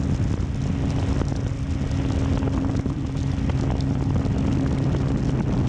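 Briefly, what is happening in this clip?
Carbon-Z Cessna 150 electric RC model airplane in flight: the motor and propeller hold a steady drone, shifting slightly in pitch now and then, under heavy wind noise.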